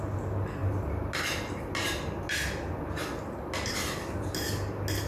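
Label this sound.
cutlery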